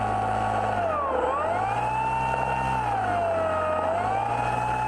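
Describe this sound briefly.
Motor of a model Macchi M.33 flying boat, heard from a camera on its hull as it runs across the water.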